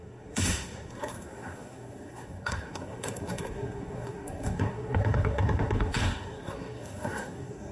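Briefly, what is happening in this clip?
Metal food cans and a hand can opener being handled: scattered knocks and clinks.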